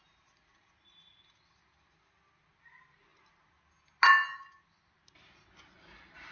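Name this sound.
steel plate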